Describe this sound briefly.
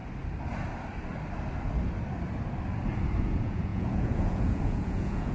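Heavy storm surf on the Adriatic Sea breaking on a beach.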